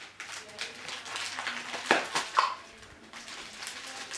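Clear plastic wrapping crinkling and crackling as a small wrapped doll part is handled and picked open, with two louder crackles about two seconds in.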